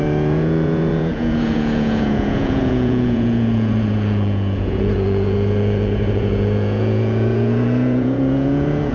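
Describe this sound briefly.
Motorcycle engine under way, revs climbing in pitch.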